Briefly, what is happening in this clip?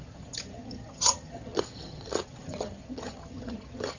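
Raw cucumber being bitten and chewed: a scattering of crisp crunches.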